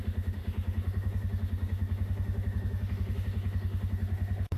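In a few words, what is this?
vehicle engine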